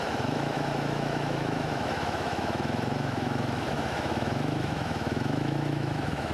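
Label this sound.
motorcycle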